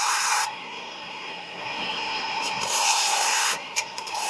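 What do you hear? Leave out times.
A chunk of pink rock salt is ground against a spinning disc on a bench motor. A loud rasping grind comes each time the salt is pressed to the wheel, three bouts in all, with the motor's steady whine between them, as the salt is shaped by hand into a heart.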